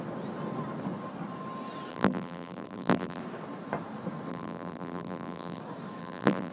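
Aerial firework shells bursting: four sharp bangs a second or more apart, about one and a half, two and a half, three and a half and six seconds in, the fourth weaker than the others, over a steady background noise.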